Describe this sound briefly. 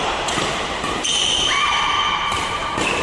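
Badminton rally.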